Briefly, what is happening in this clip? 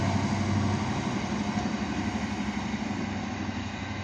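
Class 43 HST power car's diesel engine droning as the train pulls away, the sound fading steadily into the distance.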